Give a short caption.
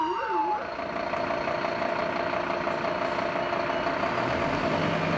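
Fire truck siren heard from inside the cab.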